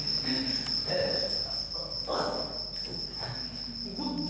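Crickets chirping in one continuous high trill, with faint voice-like sounds under it and a louder voice coming in near the end.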